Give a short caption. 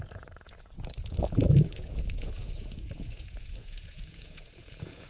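Heard under water: a loud rush of bubbles as the diver goes under.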